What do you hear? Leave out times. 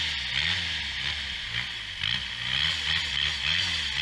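Off-road race vehicle's engine revving hard while stuck in deep mud.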